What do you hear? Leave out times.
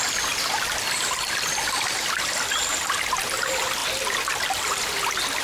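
Shallow forest stream running: a soft, steady trickle of flowing water.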